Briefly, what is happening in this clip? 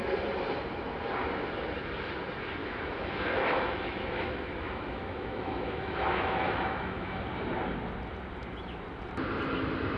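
Jet airliner engines running.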